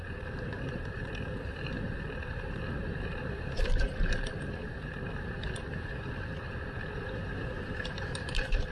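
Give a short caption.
Riding a bicycle: a steady rumble of wind and tyres on the road, with scattered short rattles and knocks as the bike goes over bumps.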